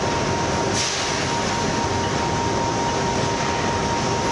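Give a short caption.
Magnesium wire treatment of molten iron making a loud, steady roar as the magnesium reacts and flares in the ladle, over a steady whine.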